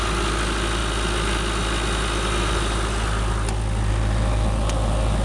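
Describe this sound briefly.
2000 Ingersoll Rand P185WJDU portable air compressor's John Deere four-cylinder diesel engine running steadily with an even, deep hum.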